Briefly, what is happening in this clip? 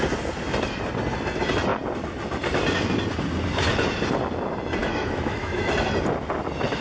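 Double-stack container freight train rolling past close by, its wheels clicking over rail joints in repeated groups. A high, wavering squeal from the wheels comes and goes.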